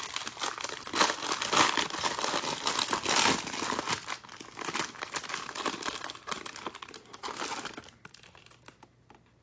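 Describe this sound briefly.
Foil-and-plastic wrappers of Topps baseball card packs being torn open and crinkled by hand, in two long spells with a quieter gap between them.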